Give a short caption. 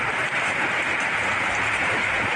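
Heavy tropical downpour: a loud, steady hiss of rain, with cars and motorbikes splashing through flood water on the street.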